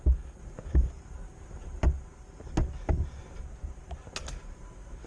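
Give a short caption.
Footsteps going down concrete steps.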